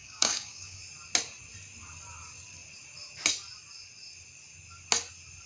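Metal forks clinking sharply against a stainless steel tray four times, at uneven intervals, while noodles are tossed, over a steady low hum. A brief silence at the start.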